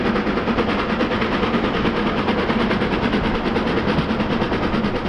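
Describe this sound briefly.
Gr 625 steam locomotive working its train, a steady rush of noise throughout.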